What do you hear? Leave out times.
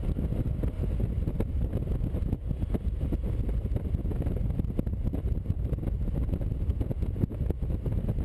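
Motorcycle riding at road speed: a steady, heavy low rumble of wind and road noise on the microphone over the engine.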